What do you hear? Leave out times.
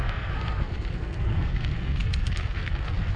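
Wind buffeting the bike-mounted camera's microphone, with bicycle tyres rolling over a gravel road: a steady low rumble and noise.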